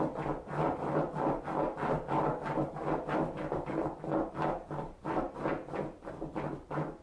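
A Borzoi puppy digging at a shaggy rug, its front paws scraping the pile in a quick, even run of about three or four strokes a second. The scraping stops suddenly near the end.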